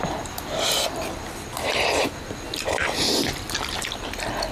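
Close-up mouth sounds of people eating noodles: soft chewing and biting, a few short bouts about a second apart, with light clicks of forks and spoons in metal bowls.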